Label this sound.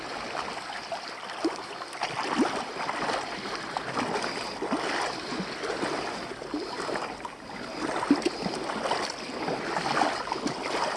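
water splashing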